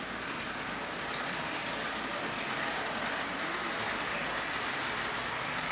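HO scale model train of an E60CP electric locomotive and Amfleet coaches running past on the track: a steady rushing of motor and wheels that grows a little louder as it passes, with a few light clicks from the wheels near the end.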